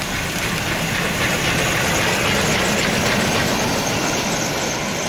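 Metre-gauge steam locomotive hauling a train of vintage coaches as it approaches. The train noise grows louder to a peak about halfway through, then eases slightly.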